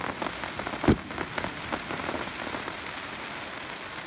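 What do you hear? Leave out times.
Aerial fireworks in a rapid barrage: a continuous dense crackle from white crackling shells, punctuated by many sharp booms.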